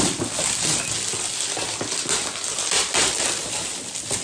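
Shiny metallic gift wrap crinkling and rustling as it is pulled open and handled, with a few sharper crackles, the loudest about two and a half seconds in.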